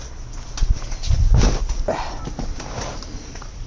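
A few dull knocks and rustling from the phone being handled and swung around, the knocks clustered between one and two seconds in.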